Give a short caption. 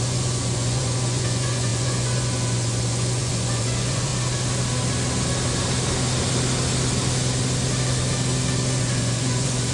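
Light airplane's engine and propeller droning steadily, heard from inside the cabin in cruise, with a strong low hum.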